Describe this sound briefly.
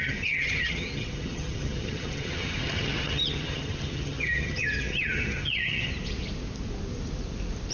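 Wild songbirds singing.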